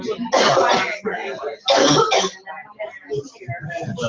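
A person coughing twice, the two coughs about a second and a half apart, the first about half a second in, louder than the talk around them.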